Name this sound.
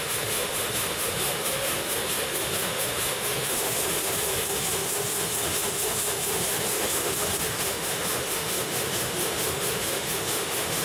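needle loom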